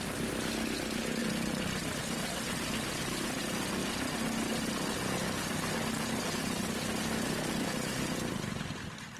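Light biplane's piston engine and propeller running at low power while it taxis; steady, then fading near the end.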